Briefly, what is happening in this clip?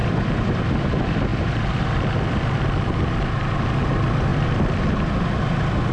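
Ski-Doo Expedition SE snowmobile running steadily at cruising speed, heard from the rider's seat: an even engine drone under a constant rushing noise.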